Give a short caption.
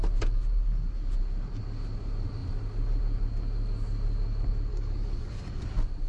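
Tow truck engine running with a steady low rumble, heard from inside the cab, with a thin steady high tone over it and scattered clicks and knocks.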